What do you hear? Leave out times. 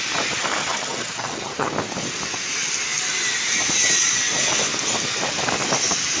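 Wind and road noise heard from a moving motorcycle in traffic, with frequent short knocks and rattles through it.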